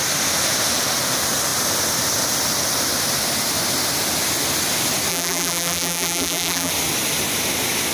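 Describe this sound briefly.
Small waterfall pouring into a river pool: a steady, even rush of water.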